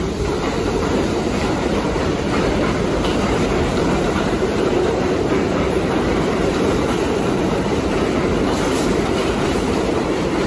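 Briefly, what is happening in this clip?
New York City Subway train running past on the track: a steady, loud rumble of steel wheels on rail with clickety-clack over the rail joints.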